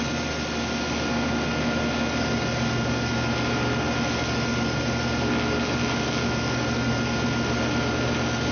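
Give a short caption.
Steady mechanical hum with constant tones.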